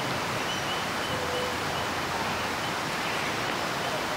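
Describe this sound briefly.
Outdoor forest ambience: a steady background hiss with birds calling.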